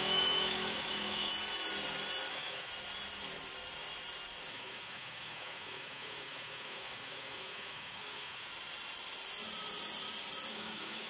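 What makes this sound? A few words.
cordless drill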